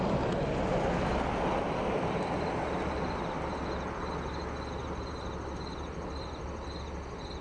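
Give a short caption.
A car driving away down the street.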